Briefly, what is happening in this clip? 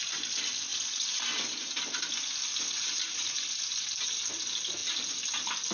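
Chillies, shallots and garlic frying in oil in a wok, sizzling steadily, with a metal spatula knocking and scraping against the wok as they are stirred.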